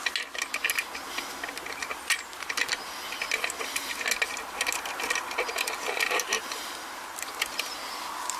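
Irregular metallic clicks, clinks and knocks of a PanaVise and a steel padlock being handled and set up, the sharpest knock about two and a half seconds in.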